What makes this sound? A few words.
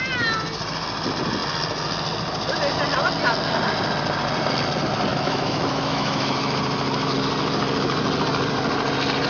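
engine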